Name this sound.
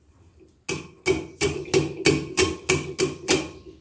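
strainer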